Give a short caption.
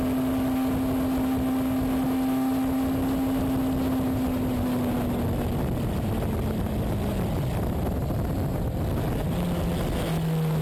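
Kawasaki ZX-6R 636's inline-four engine heard from the bike's onboard camera, with wind noise on the microphone. The revs hold steady.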